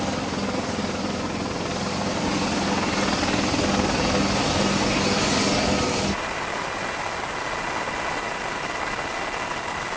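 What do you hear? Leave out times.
Helicopter running on a ship's flight deck, a loud pitched drone.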